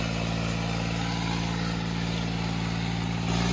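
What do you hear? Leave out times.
Diesel tractor engines of a John Deere 5050 and a Sonalika 750 running hard while chained together in a pulling contest.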